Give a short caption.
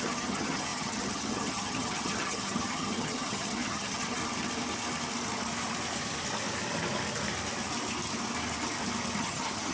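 Water running steadily into a shower tub.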